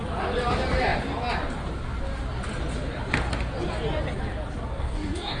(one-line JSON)
{"title": "Market St., Yangmei Dist., Taoyuan City - Through the market", "date": "2017-01-18 12:28:00", "description": "walking in the Street, Through the market, Traffic sound", "latitude": "24.91", "longitude": "121.14", "altitude": "175", "timezone": "Asia/Taipei"}